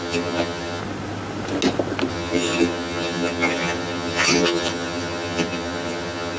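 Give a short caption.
Scattered sharp clicks and light knocks of small metal engine parts and tools being handled on a workbench during moped engine reassembly. About a dozen, three of them louder, spread unevenly over a faint steady hum.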